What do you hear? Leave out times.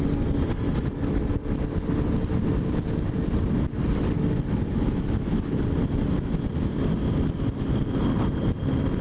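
Motorcycle cruising at a steady speed: heavy wind buffeting on the microphone, with the engine's even drone underneath, its pitch drifting only slightly.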